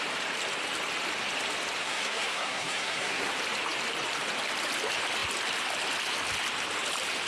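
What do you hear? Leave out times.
Shallow stream running steadily over rocks.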